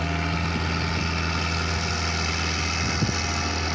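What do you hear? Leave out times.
Case IH tractor's diesel engine running steadily as it pulls a loaded vinasse tank trailer past.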